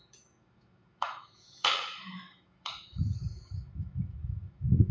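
A metal fork and spoon clink and scrape against a bowl three times, then close-up wet chewing of bakso meatballs in sauce, in quick irregular strokes.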